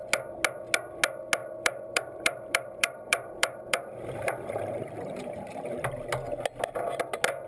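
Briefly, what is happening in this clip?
Underwater in a diving tank.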